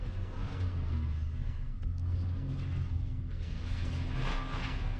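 A vehicle's engine running with a steady low hum as it is manoeuvred, with a brief rush of noise about four and a half seconds in.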